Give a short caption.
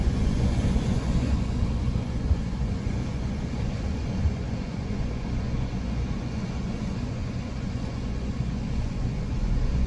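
Car driving, a steady engine and road rumble heard from inside the cabin.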